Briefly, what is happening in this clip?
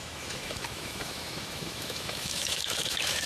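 Batter-coated fish pieces deep-frying in hot oil, sizzling.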